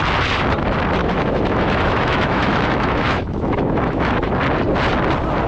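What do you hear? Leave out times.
Steady wind noise buffeting a hat-mounted GoPro's microphone as the horse carries the rider forward, strongest in the low end.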